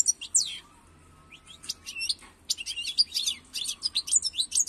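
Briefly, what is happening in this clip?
European goldfinch singing.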